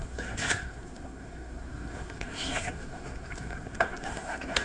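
Soft chewing and mouth sounds of someone eating chili and rice, with a few light clicks and a scrape as a plastic spoon scoops rice off a sheet tray near the end.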